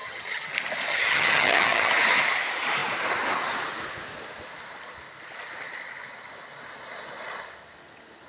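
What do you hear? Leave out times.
Small waves washing up onto a sandy beach.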